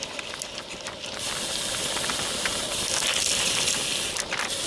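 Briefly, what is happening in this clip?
Cyclocross bike riding along a path, heard through a bike-mounted camera's microphone: wind noise and tyre rumble, with frequent small clicks and rattles from bumps in the path.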